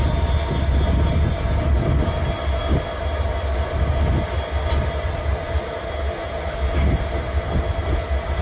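CSX diesel freight locomotives running and slowly moving a train, with a deep steady engine rumble and a steady hum. A couple of short knocks come about two and a half and six and a half seconds in.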